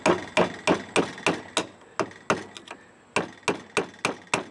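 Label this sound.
hammer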